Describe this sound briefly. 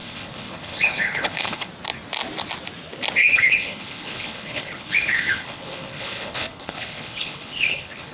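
Birds chirping on and off in short calls, over scattered sharp clicks and a steady high-pitched whine.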